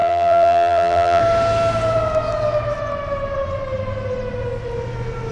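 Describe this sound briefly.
Fire-department outdoor siren wailing.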